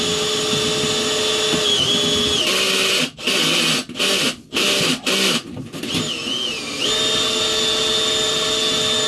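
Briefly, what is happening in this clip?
Drain-cleaning machine running with a steady high whine while its yellow line works inside a sewer cleanout.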